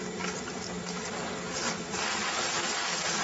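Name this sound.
vines rustling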